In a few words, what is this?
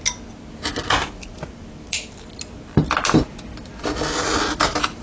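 glass cutter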